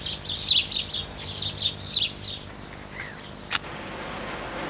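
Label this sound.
bird, fuse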